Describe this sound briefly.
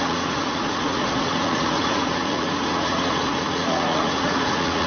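A vehicle engine idling steadily nearby, an even loud hum.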